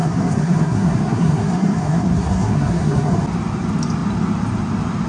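Glutinous rice dough patties frying in shallow oil in a pan: a steady sizzle with small scattered crackles, over a steady low rumble.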